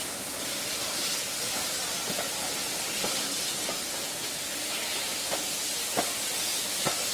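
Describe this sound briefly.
Heritage steam train heard from inside a carriage.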